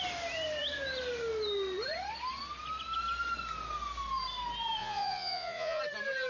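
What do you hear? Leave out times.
Emergency vehicle siren sounding a slow wail: each cycle rises quickly.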